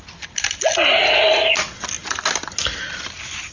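Small plastic clicks and knocks as a toy combat robot is switched on and handled. About half a second in, a short rising whir that holds steady for about a second, like its small motor spinning up.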